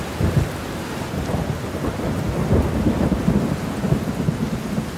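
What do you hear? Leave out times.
Steady rain with thunder rolling through it.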